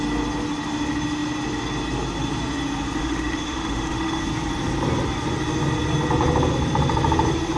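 D51 steam locomotive being swung round on a turntable: a steady mechanical hum with thin high whining tones, and a rapid pulsing that joins in about six seconds in.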